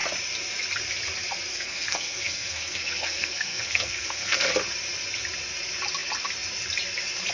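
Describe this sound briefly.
Tap water running steadily onto raw chicken wings as they are rinsed by hand over a metal bowl, with occasional louder splashes as the pieces are turned under the stream.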